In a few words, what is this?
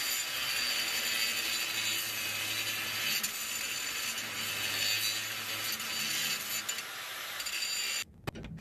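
angle grinder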